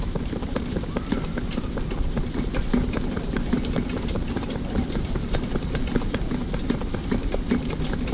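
Shetland pony's hooves clip-clopping on a tarmac road in a quick, even rhythm, over the low rumble of the cart's wheels.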